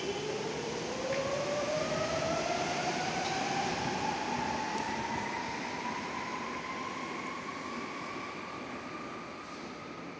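Berlin U-Bahn train accelerating, its motors giving a whine that climbs steadily in pitch over a running rumble, the sound slowly fading after its peak.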